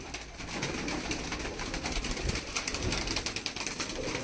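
Domestic pigeons flapping their wings in a flurry of rapid wing beats as they are flushed and one is caught by hand, with pigeons cooing.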